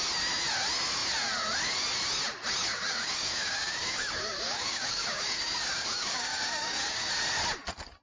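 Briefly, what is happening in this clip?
FPV quadcopter's electric motors and propellers whining loudly, the pitch rising and falling constantly as the throttle changes.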